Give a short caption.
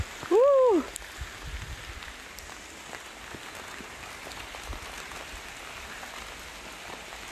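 Graupel, small hail pellets, pattering steadily on the ground and surroundings.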